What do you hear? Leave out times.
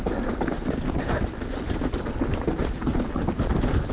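Downhill mountain bike descending a dry dirt trail: a steady rush of tyres on loose dirt with frequent knocks and rattles from the bike over bumps.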